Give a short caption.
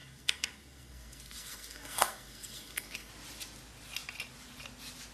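Scattered small clicks and taps of gloved hands handling motorcycle carburetor parts and the float assembly, with a low rumble underneath.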